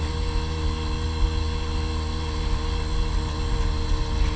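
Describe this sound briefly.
Small motorcycle engine running steadily at cruising speed, with heavy wind rumble buffeting the helmet-mounted microphone and a couple of brief knocks from road bumps late on.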